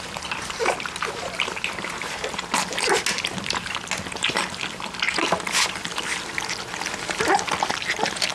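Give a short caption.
German Shorthaired Pointer puppies, three weeks old, lapping and slurping puppy formula together from a metal pan: a busy, irregular run of wet licks and clicks.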